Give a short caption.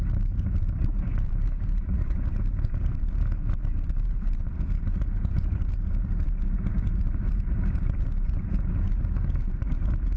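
Polaris 900 side-by-side driving steadily over a rough dirt trail: a continuous low engine and road rumble with frequent small clicks and knocks from the bumpy ride.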